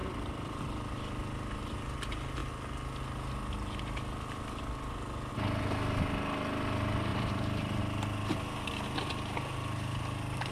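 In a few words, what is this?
boat engine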